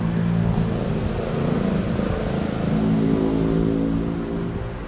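A motor vehicle's engine running as it drives by, getting louder just after the start, its pitch stepping up about halfway through and dropping away near the end.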